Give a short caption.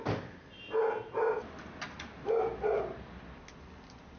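A dog barking over and over: short barks in quick pairs and triplets with pauses between the groups, about sixteen in all.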